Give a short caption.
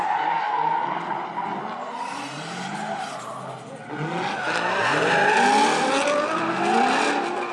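Two drift cars sliding in tandem, one a Nissan S13 powered by a 7.0-litre LS7 V8, engines revving up and down at high rpm with tyres squealing and skidding.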